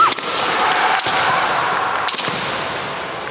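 Kendo bamboo shinai clacking and striking: sharp cracks near the start, another about half a second in, and a quick double crack about two seconds in.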